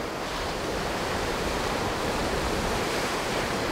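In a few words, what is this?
ocean waves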